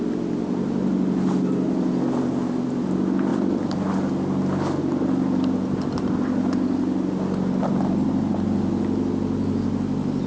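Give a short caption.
An engine running steadily: a low droning hum, with a few scattered sharp clicks over it.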